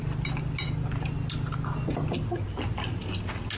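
Scattered small clicks and ticks of eating snow crab: the meat being picked from the shell by fingers and chewed, about a dozen soft irregular ticks.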